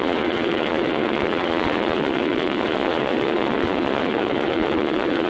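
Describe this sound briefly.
Sport motorcycle engine, the rider's own Yamaha R6, heard through a phone inside the helmet under a loud, steady rush of wind noise. The engine note falls and rises in pitch several times with throttle and gear changes as it rides along.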